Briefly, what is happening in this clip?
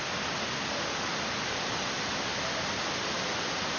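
Steady rush of water pouring over a dam spillway and running through the rocky river below, an even hiss with no breaks.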